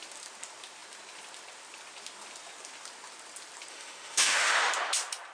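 A single suppressed shot from a 9mm CZ Scorpion carbine fitted with a Rugged Obsidian 45 suppressor in its long configuration, with the extension added, about four seconds in. The shot is still loud. It is fired with 115-grain supersonic ammunition, so the suppressor takes out the boom but leaves the crack. Steady rain hisses throughout.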